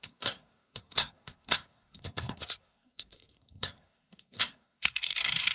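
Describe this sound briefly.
Small magnetic balls clicking and snapping together in irregular clusters of sharp clicks as strips of them are laid down and stacked into layers.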